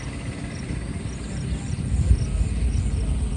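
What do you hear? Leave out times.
Insects chirping and trilling.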